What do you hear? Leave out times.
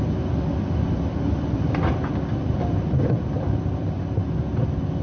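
JCB backhoe loader's diesel engine running steadily under load while the backhoe arm and bucket work loose earth. A few sharp metallic clanks stand out above the drone.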